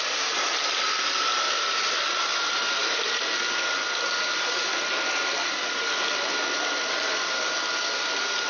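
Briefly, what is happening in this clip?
H0-scale model train running along the layout track: a steady whir of its small electric motor, gears and wheels on the rails.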